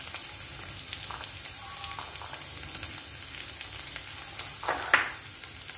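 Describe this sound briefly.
Hot oil sizzling in a nonstick frying pan as boiled potato stuffing is fried and stirred, the spatula scraping and tapping against the pan.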